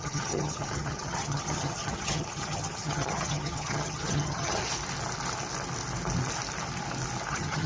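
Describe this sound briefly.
Canned sardines in sauce sizzling and bubbling in a non-stick frying pan, a faint steady frying hiss. A silicone spatula stirs them, making a few soft scrapes and taps now and then.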